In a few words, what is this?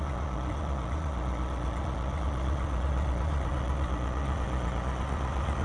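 locomotive engine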